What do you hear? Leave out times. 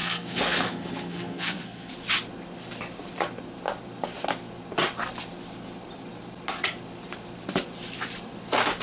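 Scattered taps, clicks and rustles of hands working on a wooden cutting board, beginning with a sharp knock: a chef's knife laid down on the board and a plastic tub of breading mix having its lid taken off. A faint steady hum sits underneath.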